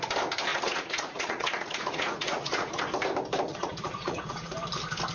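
A rapid, irregular run of sharp knocks or claps, several a second, with a faint steady tone joining them in the second half.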